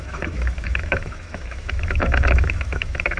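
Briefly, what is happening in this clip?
Wind buffeting the microphone and water rushing along the hulls of a NACRA 5.0 catamaran under sail, with irregular knocks and splashes.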